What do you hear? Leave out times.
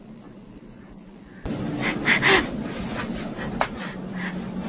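Labored panting and short strained gasps, voiced for a badly hurt character struggling to her feet.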